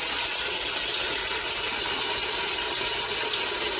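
Bacon frying in a pot, a faint steady sizzle.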